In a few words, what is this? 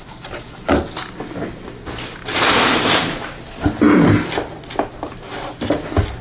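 foil wrapper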